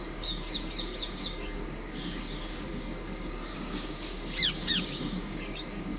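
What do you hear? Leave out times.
Birds chirping and calling: many short, high chirps scattered irregularly, over a steady low background murmur.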